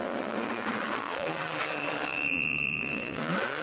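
Lamborghini Miura's V12 engine running hard, its pitch holding and then climbing and dropping as it is revved through the gears. A high, steady tyre squeal sounds for about a second in the middle.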